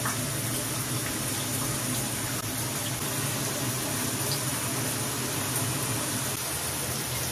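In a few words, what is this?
shower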